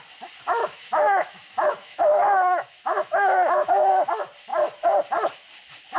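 Several Walker coonhounds bark treed against a tree trunk, a fast run of loud pitched barks with some longer drawn-out bawls, overlapping at times. This is their tree bark, signalling a raccoon treed above them.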